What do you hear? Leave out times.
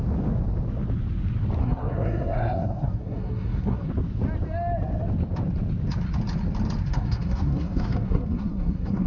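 Wind buffeting the microphone and water rushing past the hull of a heeled sailboat under way, a steady loud noise throughout.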